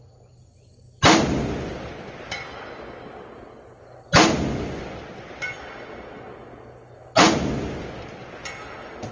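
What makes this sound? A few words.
rifle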